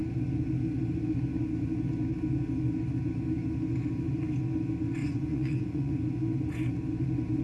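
Steady low rumble of a Boeing 767-300's engines and rushing airflow, heard inside the cabin in flight, with a few faint short clicks about five to seven seconds in.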